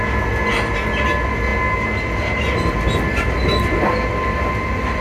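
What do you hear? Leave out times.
Passenger train running at a steady speed: a continuous low rumble with a steady whine that holds its pitch, and occasional clicks and knocks from the wheels on the track.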